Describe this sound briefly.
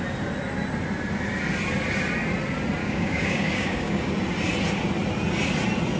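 Turbine helicopter spooling up for takeoff.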